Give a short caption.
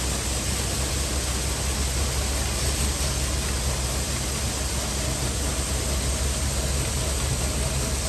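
Tractor-driven corn sheller running: a steady low engine drone under a constant hiss of shelled kernels pouring from the delivery spout.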